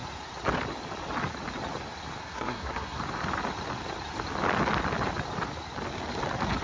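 Heavy dump truck running, a steady rumble broken by a few knocks and clatter, about a half and two and a half seconds in.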